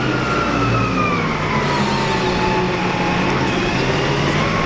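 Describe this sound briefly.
Heavy-duty container forklift's diesel engine running as the machine drives up, with a whine that falls slowly in pitch.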